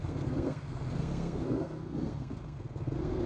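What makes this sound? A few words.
motorcycle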